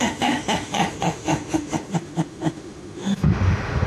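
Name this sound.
laughter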